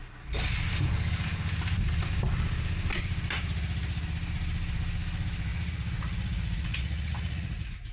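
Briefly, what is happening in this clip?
Beko front-loading washing machine turning its drum.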